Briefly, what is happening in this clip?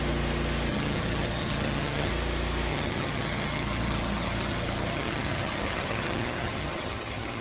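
Wood-Mizer portable bandsaw mill running, its engine driving the band blade through a stack of wooden cants.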